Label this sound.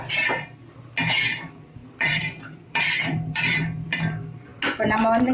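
spatula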